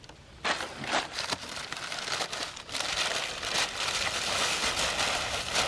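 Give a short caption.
Brown kraft packing paper rustling and crinkling as it is pulled and bunched out of a cardboard shipping box.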